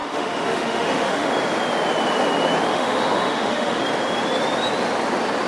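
F-16 fighter jet's engine: a steady jet roar with a high whine that wavers up and down and climbs in pitch toward the end.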